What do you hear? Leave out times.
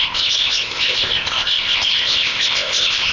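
A flock of budgerigars chattering continuously, a dense overlapping mix of many short high chirps and squawks.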